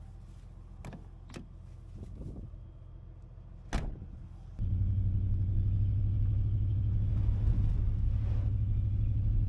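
A pickup truck's engine idling, with a sharp knock about three and a half seconds in like a door shutting. About four and a half seconds in it gives way abruptly to a much louder, steady engine and road drone heard from inside the cab as the truck drives on a gravel road.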